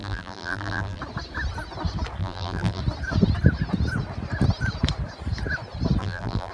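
A flock of northern pintail ducks calling: many short, clipped calls, one after another and overlapping, over a steady low noise.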